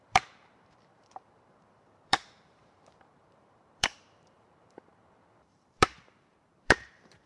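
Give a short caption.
Dead wood being chopped for a campfire.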